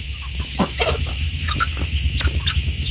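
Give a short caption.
Domestic hens clucking softly with short calls, among scattered light taps, over a steady low hum.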